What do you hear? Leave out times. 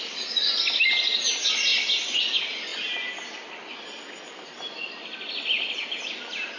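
Many wild birds chirping and calling over one another in a busy chorus of short, high chirps and trills.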